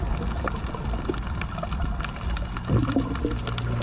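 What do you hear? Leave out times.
Underwater reef sound.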